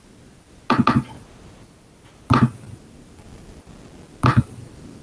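Computer mouse clicks: three short clicks about a second and a half to two seconds apart, the first a quick double click.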